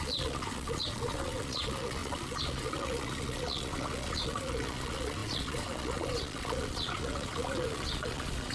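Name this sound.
birds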